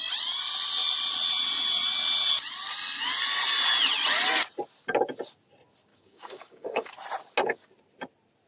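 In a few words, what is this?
drill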